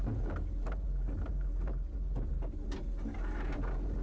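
Steady low rumble of wind and water around a small fishing boat at sea, with scattered sharp knocks and clicks on board.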